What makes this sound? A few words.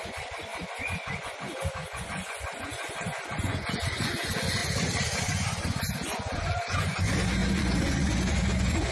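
engine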